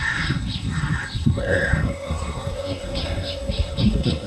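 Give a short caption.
Birds calling outdoors.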